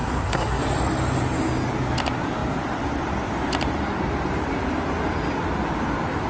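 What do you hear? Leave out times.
Dense multi-lane road traffic, a steady rumble of cars, vans and buses.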